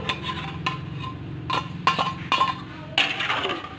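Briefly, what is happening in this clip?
Metal spatula scraping and clinking against a wok while a thick peanut sauce is stirred, a run of quick irregular clicks over a steady low hum.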